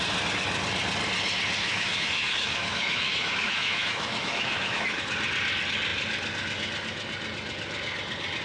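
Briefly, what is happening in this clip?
Maintenance-of-way train rolling past on the rails.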